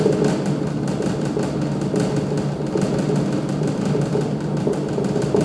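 Whiteboard marker tip tapping dots onto a whiteboard in a quick, irregular run of taps.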